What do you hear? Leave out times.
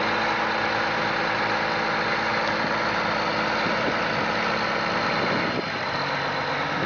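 Cummins M11 10.8-litre six-cylinder turbo diesel of a 1997 New Holland 9482 Versatile 4WD tractor running steadily at idle.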